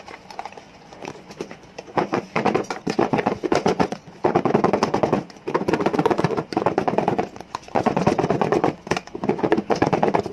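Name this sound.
plastic container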